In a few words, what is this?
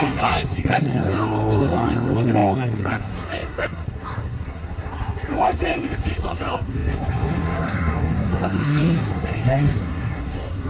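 ATV engine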